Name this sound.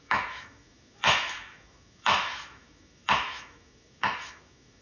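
knife chopping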